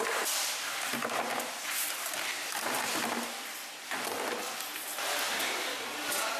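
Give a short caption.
Food-stall kitchen work: irregular knocks and clatter through the whole stretch, with faint voices in the background.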